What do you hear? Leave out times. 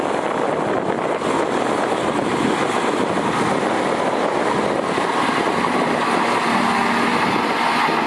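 Heavy diesel earthmoving machines, a Shantui crawler bulldozer and a Matador wheel loader, running steadily under load with a dense mechanical clatter.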